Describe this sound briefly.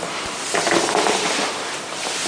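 A Yorkshire terrier playing with a rubber chicken toy on a tile floor: scattered clicks and scuffs of claws and the toy rubbing and dragging.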